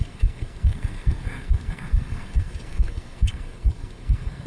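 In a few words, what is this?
camera housing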